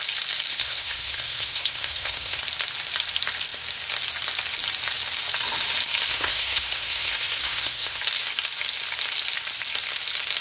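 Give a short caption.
Diced red onion dropped into hot olive oil and garlic in a nonstick skillet, starting a loud, steady sizzle as it fries.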